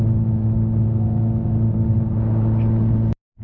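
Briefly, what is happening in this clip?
A small boat's motor running at a steady speed, humming evenly.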